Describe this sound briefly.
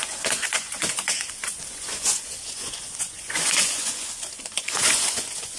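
Dry wood and leaf litter crackling, snapping and rustling as a sapling is pulled at and a long pole is handled on the forest floor.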